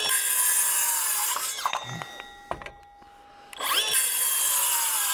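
Milwaukee M12 FUEL 5-3/8" compact cordless circular saw cutting a board twice. Each time the motor spins up with a rising whine, runs for about two seconds, and its electric brake stops the blade quickly with a falling whine.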